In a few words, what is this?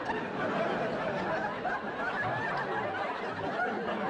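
audience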